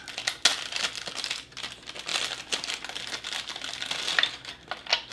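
Foil biscuit wrapper crinkling and crackling as it is opened by hand, with sharper crackles about half a second in and again around four and a half seconds in.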